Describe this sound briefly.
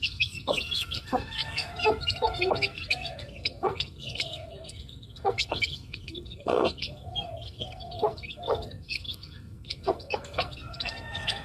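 Chicks peeping and a mother hen clucking as they feed, with short, sharp taps scattered throughout.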